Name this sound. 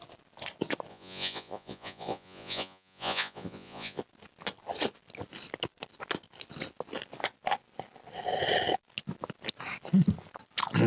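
chewing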